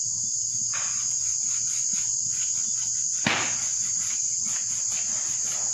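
Steady, high-pitched chirring of insects throughout. From about half a second in there are soft dabbing strokes of a silicone pastry brush spreading melted butter over hot bread rolls, and a single sharp knock about three seconds in.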